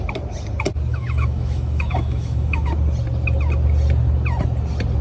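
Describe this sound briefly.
Birds chirping.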